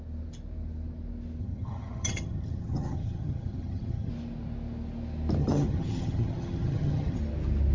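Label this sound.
pliers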